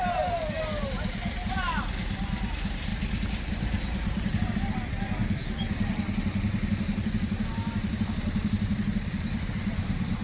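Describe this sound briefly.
Vehicle engine running steadily at a low pitch, with people's voices in the background.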